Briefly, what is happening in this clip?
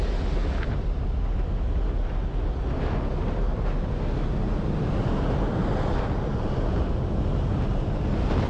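Steady rush of wind and aircraft engine noise inside a skydiving jump plane with the door open, buffeting the microphone.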